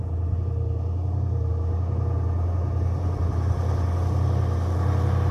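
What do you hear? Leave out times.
Air-cooled Magirus-Deutz V8 truck engine running under way, a steady low drone.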